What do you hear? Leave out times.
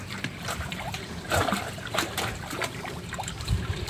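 Water splashing and trickling around a fish net being handled at a floating fish cage.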